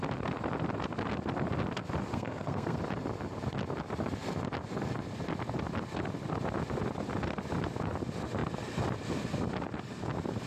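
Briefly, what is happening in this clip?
Steady wind rushing over the microphone of a Yezdi Adventure motorcycle ridden at about 50–80 km/h on a wet road, with engine and tyre noise blended underneath.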